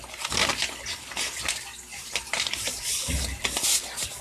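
A sheet of paper being folded and creased by hand close to the microphone: scattered rustles and crisp crinkles, with one dull low thump about three seconds in.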